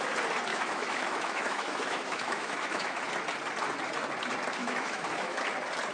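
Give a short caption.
Large audience applauding, steady dense clapping.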